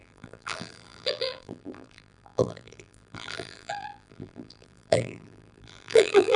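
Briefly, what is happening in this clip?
A five-year-old child burping on purpose, over and over.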